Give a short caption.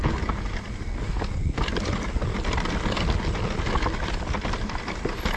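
A mountain bike descending a dirt singletrack: knobby tyres rolling over the trail and wind rushing over the microphone, with occasional clatter from the bike over rough ground.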